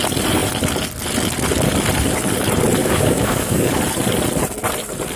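Homemade RC car driving over a gravel road, its wheels rumbling and rattling over the stones without a break, picked up by a phone riding on the car.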